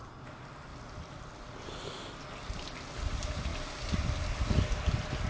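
Garden hose spray hitting a Char-Broil gas grill, water splattering on its metal lid and control panel. It gets louder about three seconds in.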